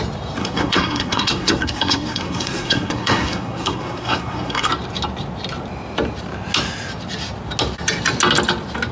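Irregular sharp metallic clicks and taps of parking brake shoe hardware, the hold-down pin, keeper and locking pliers, being worked against the shoe and backing plate.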